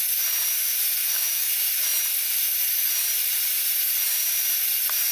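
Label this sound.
carpet extractor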